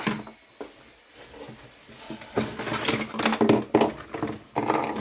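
Plastic waste-pipe fittings clattering and rustling in a cardboard box as hands rummage through them, busiest in the second half.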